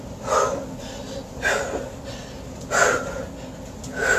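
A woman's sharp, breathy exhales, four of them about a second and a quarter apart, one with each bodyweight squat as she rises.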